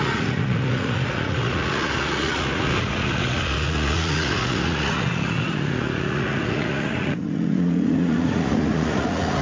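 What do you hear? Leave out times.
Busy street traffic: motorbikes and cars running past, engines steady.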